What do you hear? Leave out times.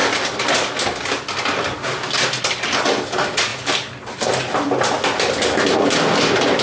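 Vinyl contact paper and its backing sheet crinkling and rustling in irregular crackles as the sheet is pressed and smoothed by hand onto ceramic wall tiles.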